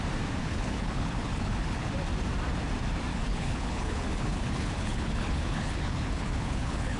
Eisackufer, Trienter Straße nach, Ponte Loreto, Bolzano BZ - 25.10.19 - Giardino delle religioni
Voci nel giardino delle Religioni, vicino al fiume Isarco
Registrato da Kosara Keskinova